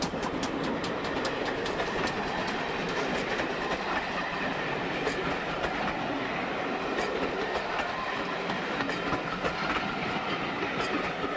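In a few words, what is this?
steam train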